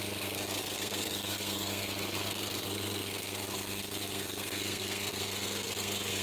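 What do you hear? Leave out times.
Sonalika DI 750 III Sikander tractor's diesel engine running steadily under heavy load as it drags a sack-weighted disc harrow, a constant deep drone that neither rises nor falls.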